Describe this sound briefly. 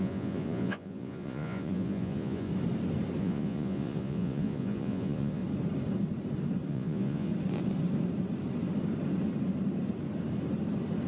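Small propeller plane's engine and propeller at takeoff power, heard from inside the cabin.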